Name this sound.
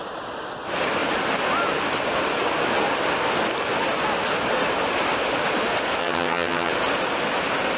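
wave pool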